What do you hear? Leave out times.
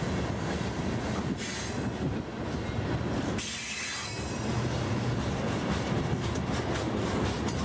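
Loaded rock hopper cars of a freight train rolling past close by: steel wheels clacking and rattling over the rails, with thin high wheel squeal at times.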